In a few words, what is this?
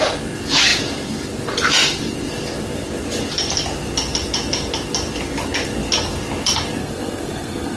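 whisk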